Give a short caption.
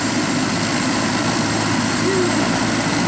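Eurocopter AS350 B2 Ecureuil (Esquilo) helicopter running on the ground, its Turbomeca Arriel turboshaft and main rotor giving a steady high turbine whine over dense rotor noise.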